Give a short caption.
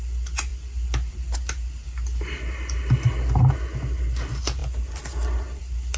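Scattered light taps and clicks of metal tweezers and fingertips on paper planner pages while sticker scraps are placed.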